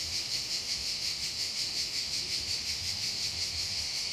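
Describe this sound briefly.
Cicadas singing in a dense, steady chorus, loud and high-pitched with a fast pulsing shimmer.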